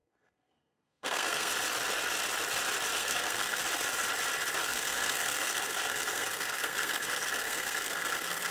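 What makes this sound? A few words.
mixer grinder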